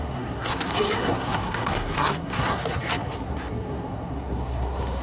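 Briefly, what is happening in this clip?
Ratchet wrench with a 5/8-inch spark plug socket on an extension, clicking in short, irregular strokes as a rusty old spark plug is worked loose from the M54 inline-six. The plug's threads squeak as they turn.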